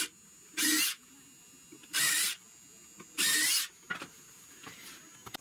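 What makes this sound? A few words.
drill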